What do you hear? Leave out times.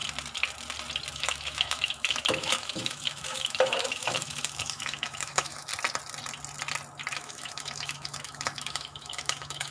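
Hot oil sizzling and crackling in a frying pan as a whole fish fries with slices of ginger.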